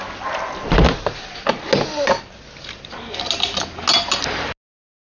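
A hotel-room door being shut and its metal barrel bolt slid and locked: a series of clicks and knocks, the loudest a heavy thud about half a second in. The sound cuts off suddenly about four and a half seconds in.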